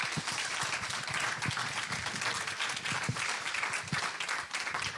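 Audience applauding, a steady patter of many hand claps.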